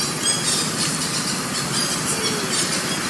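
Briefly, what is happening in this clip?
Short, high-pitched chirps from a small animal, many in quick irregular succession, over a steady background hiss.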